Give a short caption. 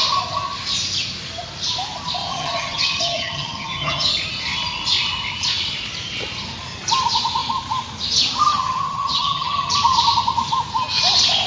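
Forest birds singing.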